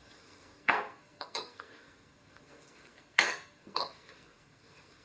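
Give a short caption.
Small glass prep bowls clinking as they are set down and stacked: about five sharp clinks with a short ring.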